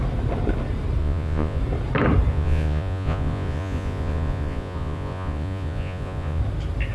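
Pot of sour cabbage soup at a rolling boil on the stove, a steady low rumble, with one sharp knock about two seconds in.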